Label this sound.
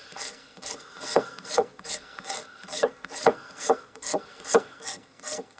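knife scraping wood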